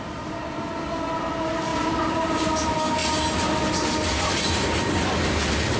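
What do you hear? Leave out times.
Norfolk Southern freight locomotive's air horn sounding repeated blasts.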